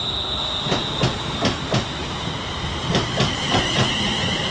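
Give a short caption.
West Midlands Railway Class 350 Desiro electric multiple unit pulling away from the platform with a steady high whine.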